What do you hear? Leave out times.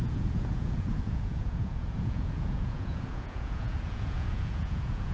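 Wind buffeting the microphone over the low, steady rumble of a car driving along a road.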